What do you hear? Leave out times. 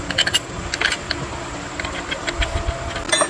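Light metal clinks and taps of tools on engine parts, scattered and irregular, over a steady low hum.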